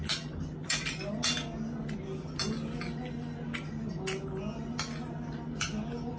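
Metal fork clinking and scraping against a ceramic dinner plate while food is picked up, about a dozen sharp clinks, the loudest about a second in.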